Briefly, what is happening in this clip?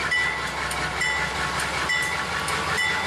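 Union Pacific diesel locomotive approaching with a train of freight cars.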